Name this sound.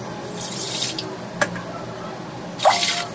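pouring water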